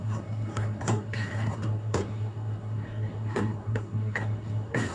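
A steel spoon stirring thick curry gravy in a pan, clicking against the pan now and then at uneven intervals, with a steady low hum underneath.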